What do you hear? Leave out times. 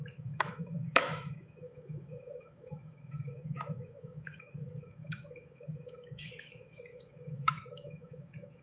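A utensil clicking and scraping against a dish as penne in béchamel sauce is stirred.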